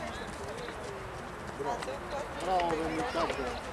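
Voices shouting and calling out across an outdoor football pitch during play, over a steady background hiss; the calls grow louder about three seconds in, with one held shout.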